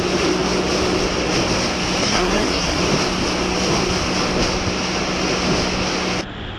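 Outboard motor running at speed on a bass boat, a steady hum under the rush of water along the hull and wind buffeting the microphone. A little before the end the sound suddenly drops and turns duller.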